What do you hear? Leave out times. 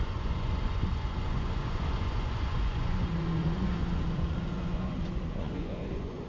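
Riding a motorcycle through city traffic: a steady rumble of engine and road noise, with wind on the microphone and other vehicles passing.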